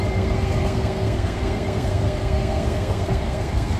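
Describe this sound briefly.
Scania K310UA articulated bus under way, heard from inside the cabin: a steady rumble of engine and road noise, with whining tones that fade in and out several times.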